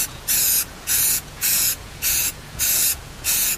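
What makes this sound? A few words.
spray paint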